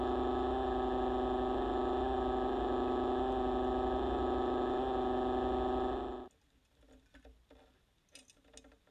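A motor heard underwater runs with a steady whine over a low pulsing hum, then cuts off suddenly about six seconds in. Faint scattered clicks and ticks follow.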